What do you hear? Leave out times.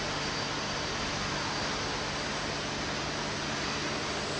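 Steady running noise of machine-shop equipment with a low hum.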